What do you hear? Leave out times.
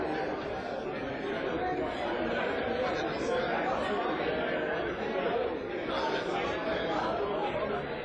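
Many overlapping conversations in a large room: a steady murmur of indistinct crowd chatter with no single voice standing out.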